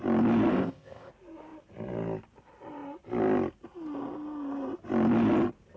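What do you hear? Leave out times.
Big cat roaring.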